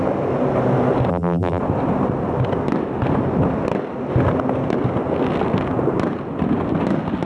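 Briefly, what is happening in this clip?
Fireworks display going off continuously: many sharp bangs and pops of shells bursting, over a dense steady crackle.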